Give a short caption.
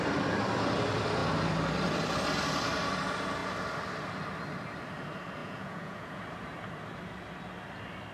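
Diesel locomotives pulling a freight train of loaded gondola cars past.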